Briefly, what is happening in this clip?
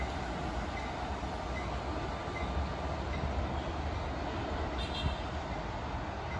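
NJ Transit commuter train running on the tracks, a steady low rumble with no horn or sharp impacts.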